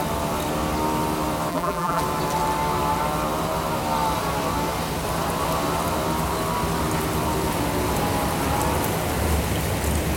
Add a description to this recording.
Recorded from my room window. Living approx. 15 meters from railroad tracks, I get greeted everyday by subway trains and shinkansens. Recorded with Zoom H2n